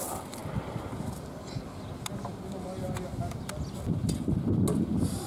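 An arrow strikes a foam archery target with a sharp knock, one of a few clicks heard over a steady outdoor murmur. Voices are heard near the end.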